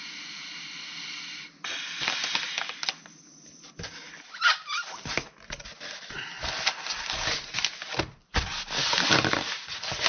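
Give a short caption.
Packaging rustling and plastic handling as a Klymit V Seat inflatable cushion is unwrapped.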